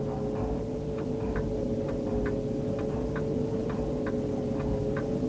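Regular ticking, about two and a half ticks a second, over a steady two-note hum.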